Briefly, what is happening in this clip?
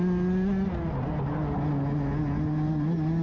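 Rotax DD2 kart's 125 cc two-stroke single-cylinder engine at racing speed, heard on board.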